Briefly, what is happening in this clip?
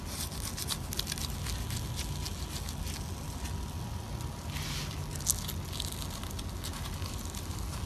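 Eggs frying in hot oil in a cast-iron skillet.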